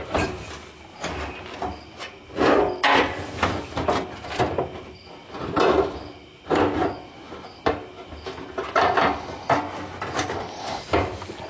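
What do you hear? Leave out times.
Irregular knocks, clunks and scrapes of a metal fuel tank and its hanger straps and hardware being handled and pushed into place from underneath a car, with light rustling in between.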